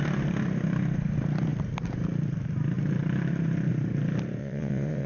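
Trail motorcycle engine running steadily at low revs as the bike creeps along a muddy log-plank track. There is a sharp click about two seconds in.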